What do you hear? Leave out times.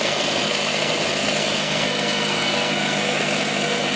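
Engine of a pile-boring rig's winch running steadily at a constant speed, with a slight pitch shift now and then.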